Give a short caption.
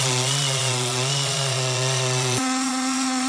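Chainsaw cutting into the base of a large tree trunk for the felling notch. The engine revs up, sags under load as the chain bites and recovers, easing off briefly between passes.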